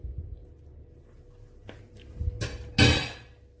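A metal spoon knocking against glass dishes: a light knock about two and a half seconds in, then a louder clatter about three seconds in that fades over half a second.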